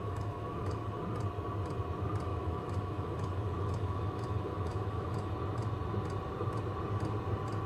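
Vevor diesel heater running on kerosene just after lighting. Its fuel dosing pump ticks at about two to three ticks a second, quickening slightly, over the steady hum of the combustion and warm-air blower fans.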